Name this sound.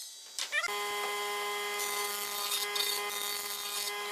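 woodworking machine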